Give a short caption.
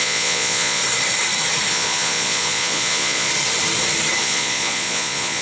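Large vertical band saw running, its blade cutting lengthwise through a log with a steady high hiss.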